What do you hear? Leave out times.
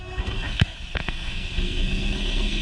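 Zip-line trolley running along a steel cable with wind rushing over the microphone.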